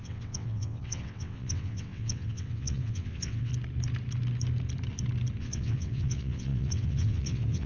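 Computer keyboard keys clicking at an even pace, about three strokes a second, over a low steady electrical hum.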